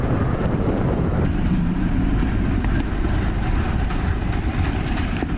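Jawa motorcycle's single-cylinder engine and exhaust running steadily at cruising speed, heard from on the bike along with road noise.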